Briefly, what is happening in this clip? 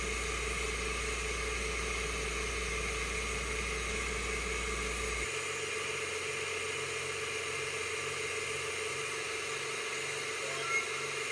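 AtomStack laser engraver running while it engraves: a steady machine hum.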